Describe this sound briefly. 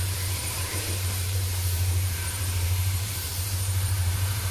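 Yamaha Aerox 155 VVA scooter's 155 cc single-cylinder engine idling steadily with a low hum, run for a few minutes just after an oil change.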